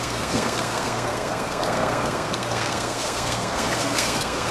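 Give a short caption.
Steady hiss of rain-like background noise over a constant low hum, with scattered faint clicks and taps.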